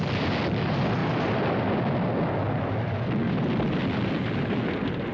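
Heavy artillery barrage: a continuous rumble of explosions running together, with no single blast standing out, easing slightly near the end.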